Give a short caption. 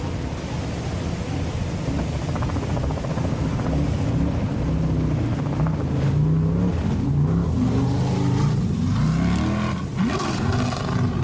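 Racing jet boat engine running hard up a whitewater rapid.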